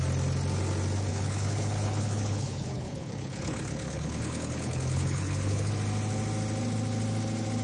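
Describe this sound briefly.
A heavy engine running with a deep, steady drone. Its revs shift a few times.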